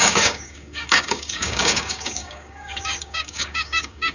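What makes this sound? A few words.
cage bird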